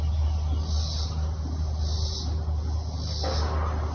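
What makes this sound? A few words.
insects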